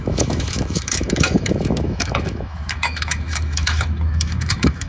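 Aluminium-framed solar panels being slid shut on drawer slides and their metal hook latches handled: a run of irregular sharp metallic clicks, knocks and light rattles over a steady low rumble.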